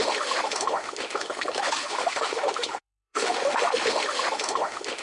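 Trickling, crackling liquid: a dense patter of small crackles, in two stretches broken by a brief cut to silence a little over two and a half seconds in.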